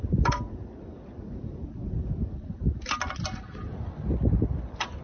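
A few sharp clicks, one shortly after the start, a cluster about three seconds in and one near the end, over a low uneven rumble of handling and wind on the microphone. The Kubota B4200 tractor's diesel engine is not yet running.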